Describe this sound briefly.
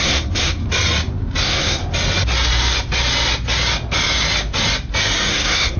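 An aerosol spray can of filler primer sprays in short hissing bursts.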